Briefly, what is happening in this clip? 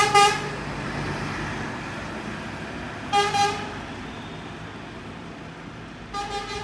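A vehicle horn honking in short toots, often two at a time, over a steady street-traffic rumble.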